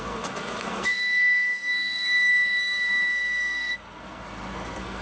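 A high, steady whistle tone sounds for about three seconds aboard a TEP60 diesel passenger locomotive, starting about a second in and cutting off sharply. The locomotive's running rumble is heard before and after it.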